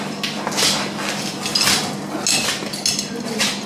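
A knife working through the hide of a hanging deer carcass as it is skinned: a run of short scraping strokes about every half second, with a sharp click at the very end.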